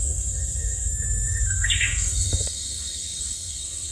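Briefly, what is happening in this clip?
Insects trilling steadily in woodland.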